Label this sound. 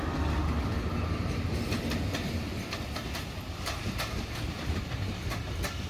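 train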